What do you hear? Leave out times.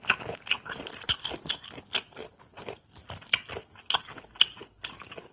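Close-up crunching and chewing of firm, unripe mango slices: an irregular run of crisp bites and wet mouth clicks.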